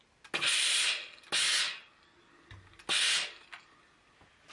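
Steam iron giving three short hissing bursts of steam while a collar seam is pressed open, with a soft knock just before the third.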